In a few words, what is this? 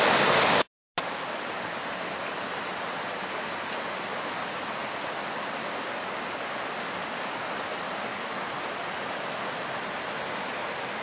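river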